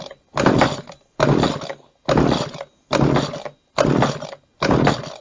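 Recoil pull-starter of a Gardenline BG-35011 hedge trimmer's 22cc two-stroke engine (1E32F) pulled about seven times in quick succession, roughly one pull every three-quarters of a second, on choke. The engine cranks but never fires: it won't start, a fault the owner thinks could lie in the carburetor or the spark.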